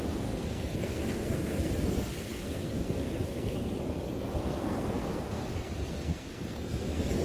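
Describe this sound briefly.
Ocean surf breaking and washing up a sandy beach, with wind buffeting the microphone.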